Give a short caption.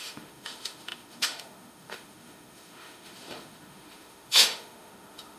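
White athletic tape being pulled off the roll and laid around an ankle: short rasping rips and a few light clicks.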